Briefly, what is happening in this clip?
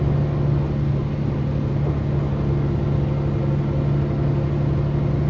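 Mercedes-Benz O405 GN2 articulated bus's engine and ZF drivetrain running steadily on the move, heard from inside the passenger cabin.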